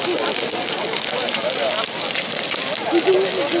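A bonfire of dry brushwood crackling as it catches, with many sharp snaps, over the chatter of a crowd.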